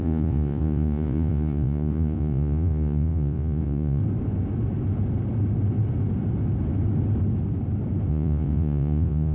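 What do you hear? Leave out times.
Twin turboprop engines of a Dash 8 airliner at takeoff power, heard from inside the cabin: a loud, steady propeller drone with a strong low hum through the takeoff run and into the climb.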